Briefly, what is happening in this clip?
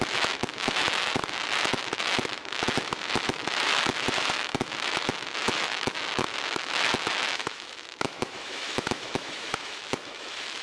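Iskra Witaj! 100-shot, 30 mm compound firework cake firing: a rapid, continuous stream of launch bangs and crackling bursts.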